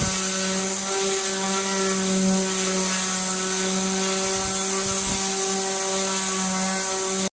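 Electric orbital sander with 80-grit paper running steadily against a hardened floor-leveling cement skim coat: a constant motor hum under a high hiss of the pad on the surface. It cuts off suddenly near the end.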